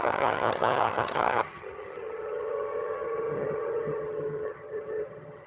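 East Broad Top narrow-gauge 2-8-2 steam locomotive No. 16 working hard with rapid exhaust chuffs, which cut off abruptly about one and a half seconds in. Then its steam whistle sounds one long blast of about four seconds, several notes together.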